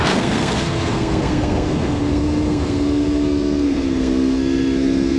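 Kawasaki Ninja 400's parallel-twin engine, with an Akrapovic slip-on exhaust, held at high revs in sixth gear near its top speed of about 190 km/h, with wind rushing over the microphone. The engine note is steady and eases down a little about four seconds in.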